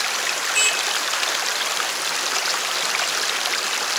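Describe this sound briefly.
Creek water rushing steadily over rocks and ice.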